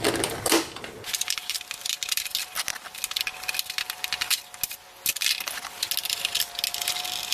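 Quick runs of small clicks and rattles from plastic and metal parts being handled: a TV's control-button module is being unclipped and its cable worked free against the steel back panel.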